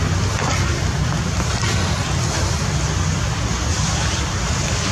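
Steady low outdoor rumble with two brief sharp clicks, about a half and one and a half seconds in.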